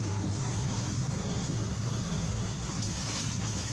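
Steady low outdoor background rumble, easing a little over the few seconds, with a few faint ticks near the end.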